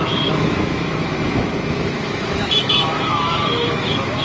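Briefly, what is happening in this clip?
Yamaha R15M and surrounding motorcycles running in slow, crowded city traffic, a steady mix of engine and road noise.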